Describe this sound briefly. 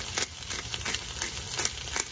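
Onions and celery sizzling in butter in a skillet.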